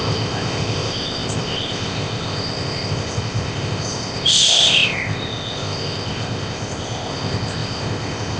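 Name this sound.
insects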